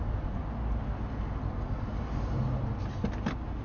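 Steady low rumble of road and engine noise heard inside a moving minivan's cabin, with a couple of light clicks a little past three seconds in.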